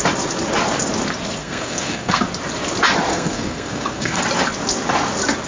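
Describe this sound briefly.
Water from a watering can sprinkling onto freshly sown soil: a steady hiss of falling water, starting suddenly, with many small splashes and knocks scattered through it.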